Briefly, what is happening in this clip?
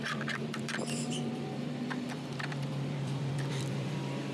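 A quick run of sharp clicks and small knocks from hands and tools working wires into a speaker enclosure, with a few fainter ticks later, over a steady low hum.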